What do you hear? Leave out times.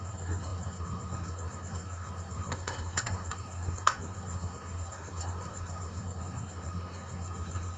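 Screwdriver clicking and scraping on the screw terminals of a plastic switch-and-socket plate as phase wires are fastened: scattered sharp clicks, over a steady background hum.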